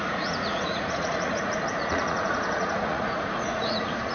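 A songbird singing over a steady background noise: a short wavering phrase, then quick runs of rapidly repeated notes, with a couple more calls near the end.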